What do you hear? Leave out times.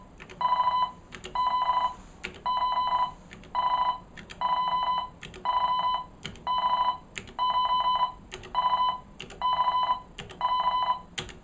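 East German speech/Morse generator sending Morse code as a beeping tone.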